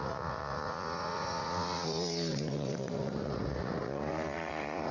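Several racing motorcycles running hard around a dirt oval track, their engines overlapping. The engine pitch drops sharply about two seconds in, as riders roll off, then climbs again a couple of seconds later as they accelerate.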